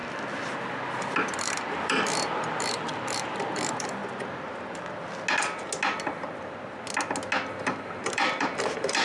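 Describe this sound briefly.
Swivel-head socket ratchet clicking in short runs of sharp clicks as the exhaust nuts on the scooter's cylinder head are worked loose.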